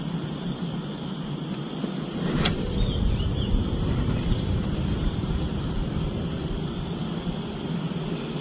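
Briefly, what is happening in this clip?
Steady high-pitched drone of insects calling.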